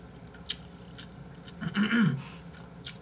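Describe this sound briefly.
People eating spaghetti with chopsticks: scattered wet mouth clicks and chewing.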